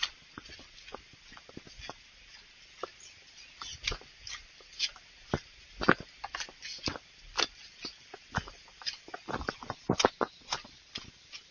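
Footsteps on a stone-paved forest path: short, irregular scuffs and knocks, a step or two a second, coming closer together near the end, over a faint steady high hiss.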